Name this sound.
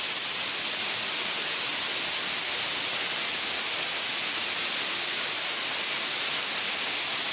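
waterfall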